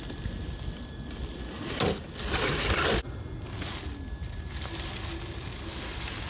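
Dry fallen leaves crunching and crackling under a Traxxas TRX-4 Defender scale RC crawler. A sharp knock about one and a half seconds in, then about a second of louder crunching that cuts off abruptly.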